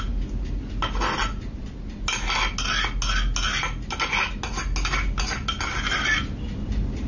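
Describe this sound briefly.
Metal spoon stirring in a metal pot of milk, clinking and scraping against the sides in quick runs with short pauses, as yogurt starter is mixed into the warm milk.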